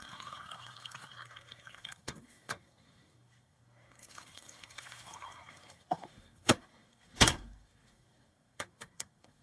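Liquid bleach poured from a plastic jug into a plastic cup for about two and a half seconds, then poured again into the washing machine's detergent dispenser drawer from about three and a half to five and a half seconds in. A few clicks follow, with a loud knock just before seven and a half seconds in.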